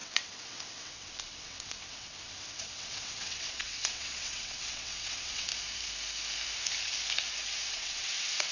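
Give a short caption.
Marinated beef strips and sliced onions sizzling in a hot nonstick frying pan, opening with a few sharp knocks as the meat is scraped in from a bowl with a spatula.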